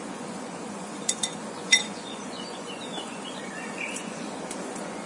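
Three light clinks of glass, the last the loudest, as art supplies are handled in a basket, about a second and a half to two seconds in. Faint bird chirps follow over a steady soft outdoor hiss.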